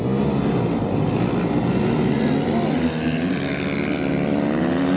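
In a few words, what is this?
dirt bike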